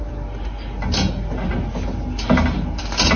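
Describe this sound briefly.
Hand-handling noises as a nylon cable tie is threaded through a plastic conduit spacer and pulled tight around copper pipes: irregular clicks, rustles and knocks, with the tie's ratchet zipping as it tightens.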